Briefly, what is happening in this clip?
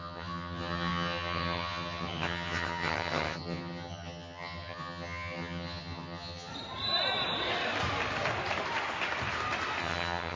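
Basketball game in a reverberant gym.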